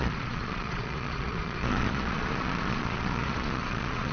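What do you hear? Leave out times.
A gas chainsaw cuts through a log in two short bursts, its engine pitch wavering as it bogs in the cut. Between and after the bursts an engine runs steadily.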